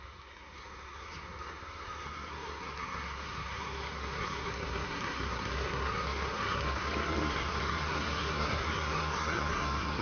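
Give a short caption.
Two diesel tractor engines, a Mahindra Arjun and a blue New Holland, coupled in tandem and working under load to pull a LEMKEN mounted plough through heavy soil.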